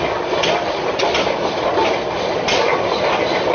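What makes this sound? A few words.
steam engine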